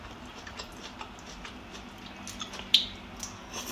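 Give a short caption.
Eating pho: a metal spoon and wooden chopsticks clinking and tapping against a white ceramic bowl, with rice noodles and broth slurped and chewed.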